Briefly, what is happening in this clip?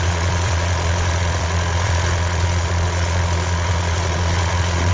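A 1961 Massey Ferguson 35's 2.5-litre three-cylinder diesel engine runs steadily while pulling a plough through the soil.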